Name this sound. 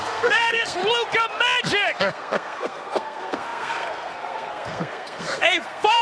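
sneaker squeaks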